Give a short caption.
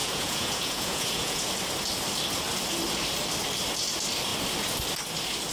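Steady rain falling under and around a covered patio: an even hiss of drops.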